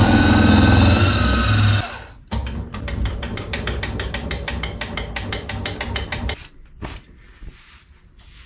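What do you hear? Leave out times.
Milling machine spindle running with an end mill cutting into an aluminium block.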